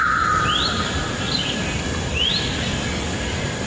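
An infant long-tailed macaque gives one long cry right at the start, falling in pitch and then held for about a second. Short rising bird chirps sound a few times over a faint steady hum of insects.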